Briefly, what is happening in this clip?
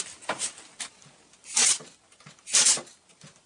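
Hand work on a wooden frame: scattered taps and handling noise.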